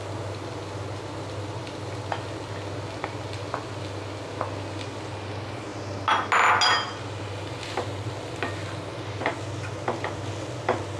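Chicken fried rice ingredients sizzling quietly in a non-stick wok, with a wooden spatula tapping and scraping against the pan in scattered single knocks. About six and a half seconds in comes a brief, louder clatter with a slight metallic ring as fried chicken pieces are added.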